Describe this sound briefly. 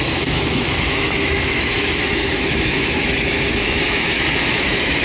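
Boeing 767's twin jet engines running on the runway for takeoff: a steady rushing noise with a held whine, slowly growing louder.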